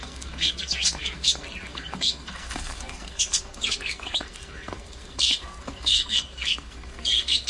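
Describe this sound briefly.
A small flock of budgerigars chirping and chattering in repeated bursts while feeding on loose seed, mixed with small sharp clicks of seeds being husked.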